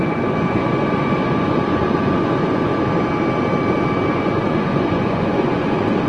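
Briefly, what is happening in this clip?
Police helicopter in flight, heard from inside the cabin: a loud, steady rush of engine and rotor noise with several high whining tones held over it.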